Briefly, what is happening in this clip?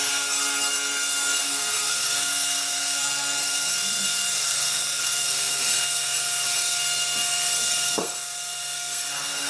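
CNC 3018 desktop router engraving laminate flooring: its spindle motor runs with a steady high whine while the conical engraving bit cuts. A lower stepper-motor tone comes and goes as the axes move.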